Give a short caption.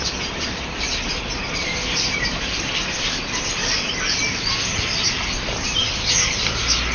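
A large flock of common starlings calling together, a dense, continuous twittering chatter of many short high chirps.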